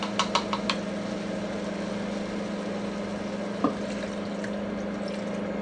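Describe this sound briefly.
A steady kitchen hum.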